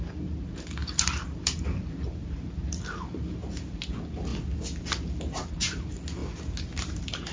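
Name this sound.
snack wrapper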